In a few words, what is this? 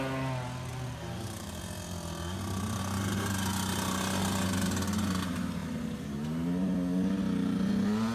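dirt bike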